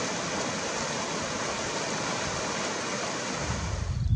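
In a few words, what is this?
stream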